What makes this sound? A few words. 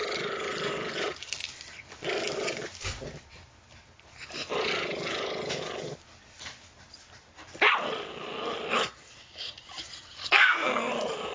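dog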